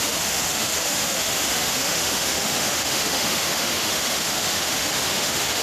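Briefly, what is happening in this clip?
A waterfall's steady rushing, even and unbroken, with falling water spread over the whole range from deep to hiss.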